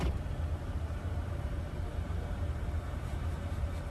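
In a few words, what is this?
vehicle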